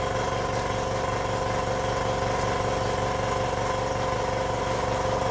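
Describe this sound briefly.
Hydraulic press's pump motor running steadily with the ram at rest, an even mechanical hum.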